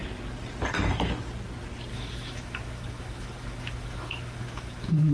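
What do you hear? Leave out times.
Handling a plastic sunscreen container with slippery hands: a few light clicks.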